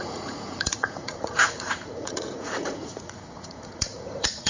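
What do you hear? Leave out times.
Steel hose-clamp pliers and a spring band clamp on a rubber coolant hose clicking metal on metal as the pliers grab and squeeze the clamp tabs.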